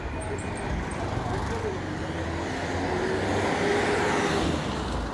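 Street traffic, with a motor vehicle approaching and passing close by, loudest about three to four seconds in.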